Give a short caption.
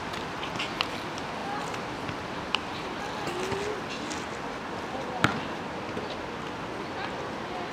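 Basketball bouncing on an asphalt court: scattered dribbles and thuds.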